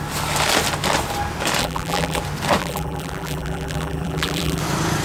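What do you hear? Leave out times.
Potting mix being handled in a planter bag: scattered dry crunches and knocks at irregular intervals over a steady low hum.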